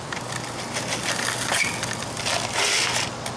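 Dry asphalt-patch aggregate (sand and fine gravel) pouring from a container into a plastic 5-gallon bucket with a gritty hiss. There is a sharp click a little after one and a half seconds in, and a louder rush of grains about three seconds in.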